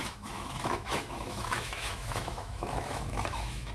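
Scissors snipping through a sheet of painted paper: a run of short, crisp cuts one after another, the sharpest right at the start.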